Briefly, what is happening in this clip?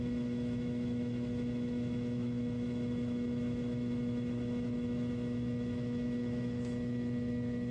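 Cabin sound of an MD-88's tail-mounted Pratt & Whitney JT8D turbofan engines, heard from a rear seat in flight: a loud, steady drone with a strong low hum and several steady tones above it.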